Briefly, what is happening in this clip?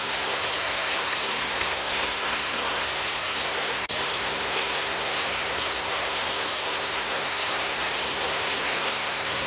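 Steady rain falling: an even hiss dotted with the fine ticks of single drops.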